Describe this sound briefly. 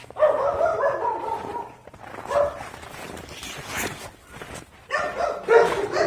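Dogs barking and vocalizing in play.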